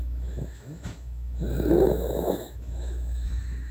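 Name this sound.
baby snoring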